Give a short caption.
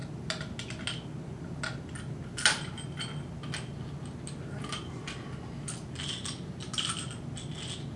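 Pieces of a dense unknown solid clinking and tapping against a glass graduated cylinder as they are eased one by one into its water. The clicks come at irregular intervals.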